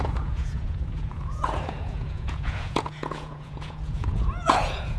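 Tennis ball struck by racket during a clay-court rally: three sharp hits, the last near the end together with a player's short grunt, over a steady low hum and rumble.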